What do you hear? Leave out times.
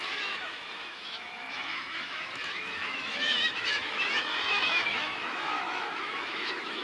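Glaucous gulls and their downy chicks calling on a seabird cliff, many short overlapping calls.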